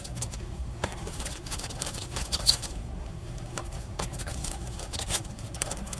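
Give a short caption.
Brush scrubbing solder flux off a circuit board through a paper tissue: a run of irregular light scratches and rustles.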